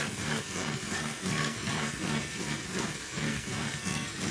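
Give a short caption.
Bosch electric hand mixer running with its wire whisk beaters churning whipped cream that has broken into butter grains and buttermilk.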